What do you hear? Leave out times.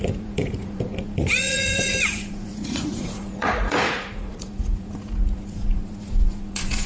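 A small electric tool motor whirring in three bursts.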